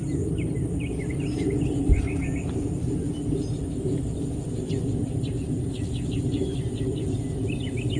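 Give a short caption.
Outdoor ambience: scattered bird chirps over a steady high insect drone and a low steady hum.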